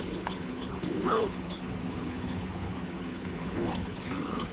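Schnauzer puppies play-fighting, giving short yips and whines about a second in and again near the end, with light scuffling of paws on bedding.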